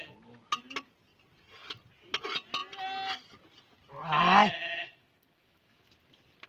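Sheep bleating: several separate wavering calls, the loudest about four seconds in. A few short sharp clicks come about half a second in.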